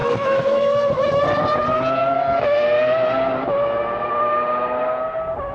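Renault R25 Formula One car's 3.0-litre V10 at full throttle, its pitch climbing through the gears with three upshifts: about two and a half seconds in, a second later, and near the end. The sound fades near the end as the car draws away.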